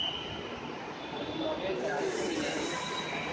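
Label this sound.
metro train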